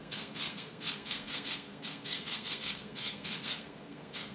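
Loose scenic foliage flakes shaken from a container over a small model tree: a quick dry rustle, about four or five shakes a second, with a short pause near the end before two more.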